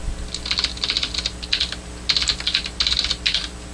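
Typing on a computer keyboard: quick runs of keystrokes in several short bursts, starting about half a second in.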